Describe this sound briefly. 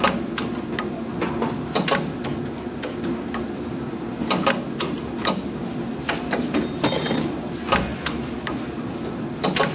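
AIM 3D CNC wire bender running through a bending cycle on metal rod: a steady machine hum under frequent sharp metallic clacks and clicks as the bending head turns and the rod is fed and bent.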